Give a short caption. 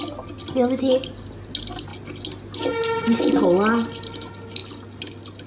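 A thin stream from a tap running into a plastic bottle, with brief voices.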